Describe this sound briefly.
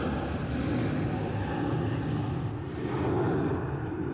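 Airliner flying low overhead.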